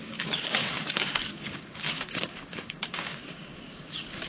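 Machete blade whittling a small wooden stick by hand: a run of light, irregular scraping cuts and clicks.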